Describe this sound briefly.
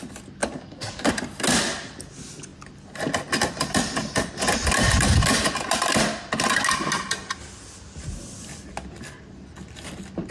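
Hard plastic parts of a toy garbage truck and its bins being handled: scattered clicks and knocks.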